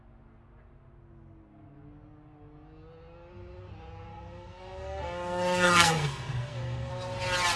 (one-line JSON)
{"title": "Towcester, UK - british motorcycle grand prix 2022 ... moto grand prix ...", "date": "2022-08-06 09:49:00", "description": "british motorcycle grand prix 2022 ... moto grand prix free practice three ... dpa 4060s on t bar on tripod to zoom f6 ... plus the disco ...", "latitude": "52.08", "longitude": "-1.02", "altitude": "158", "timezone": "Europe/London"}